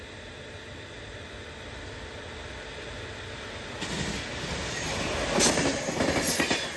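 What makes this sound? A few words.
passenger train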